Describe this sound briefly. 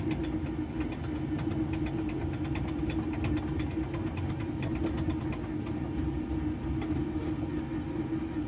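Motor of a ride-on tractor ride vehicle running steadily as it drives along its track: a constant hum over a low rumble, with light rattling throughout.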